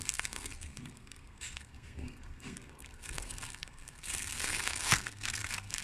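Thin plastic film crinkling and crackling as it is handled, in irregular crackles that get a little louder over the last two seconds.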